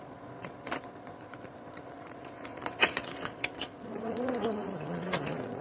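A tabby cat holding raw meat in its mouth gives a low, wavering growl starting about three and a half seconds in, over scattered small clicks.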